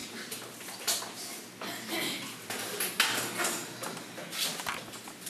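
Footsteps and knocks of a metal folding chair being carried and set down on a hard floor. These are a handful of irregular sharp clunks, loudest about one and three seconds in.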